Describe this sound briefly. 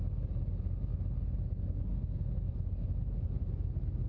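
Powerboat engine running steadily at low speed, a deep, even rumble that holds without revving.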